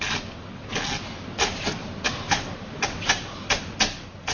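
A run of about a dozen sharp taps at an uneven pace, two or three a second.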